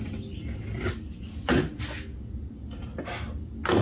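Two sharp knocks about two seconds apart, with fainter knocks and handling sounds between them.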